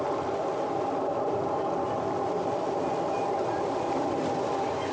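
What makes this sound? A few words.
hand washing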